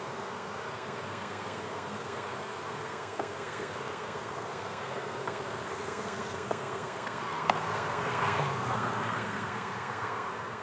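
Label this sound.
honey bees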